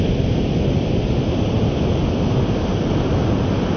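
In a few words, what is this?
ocean surf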